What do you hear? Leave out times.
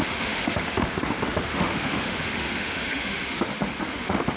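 Fireworks display bursting in a dense, continuous run of bangs and crackles.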